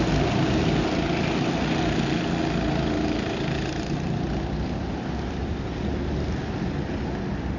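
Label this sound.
go-kart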